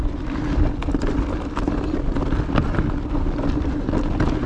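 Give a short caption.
Mountain bike riding over a dirt and rocky trail: tyre noise and the bike rattling and knocking over rough ground, with a steady low hum throughout.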